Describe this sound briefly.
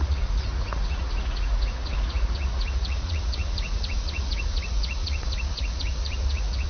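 Garden ambience: birds chirping.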